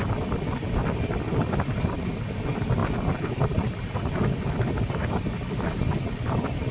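Passenger train running, a steady rushing rumble with heavy wind buffeting the microphone.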